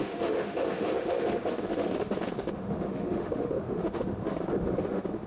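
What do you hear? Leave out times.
Pen nib scratching across paper in rapid, continuous sketching strokes.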